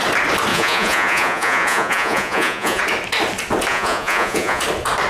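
Audience applauding, a dense patter of many people clapping.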